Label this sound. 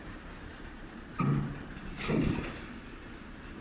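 bagging machine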